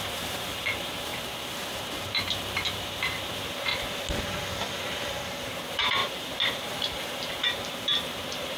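Scattered light clicks and clinks of a stainless-steel idli plate as cashews are set into its greased cups and the plate is handled, with the sharpest metal clinks about five and a half seconds in. A steady faint hiss runs underneath.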